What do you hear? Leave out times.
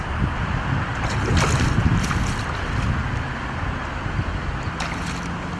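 A hooked trout splashing and swirling at the surface while it is played on a bent fly rod, under steady wind noise on the microphone. A few short sharp splashes stand out.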